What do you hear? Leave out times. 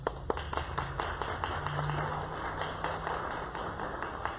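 Small audience clapping.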